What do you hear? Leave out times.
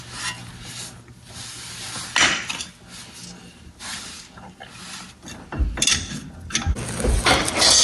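Hand tools and metal brake parts handled at a truck's front brake caliper: small clinks and taps.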